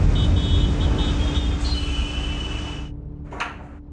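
Busy city road traffic: the rumble of many engines with high steady tones sounding over it, fading out and stopping about three seconds in. Near the end comes a single short sharp knock.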